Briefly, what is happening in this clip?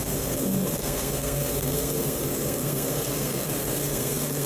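Chicken and green-pepper satay skewers sizzling steadily in a little oil in a nonstick frying pan, with faint scattered crackles.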